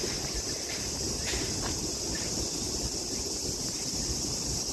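Steady, high-pitched chorus of insects shrilling, with wind rumbling low on the microphone.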